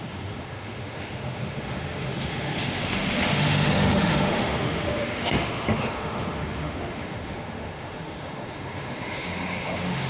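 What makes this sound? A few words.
traffic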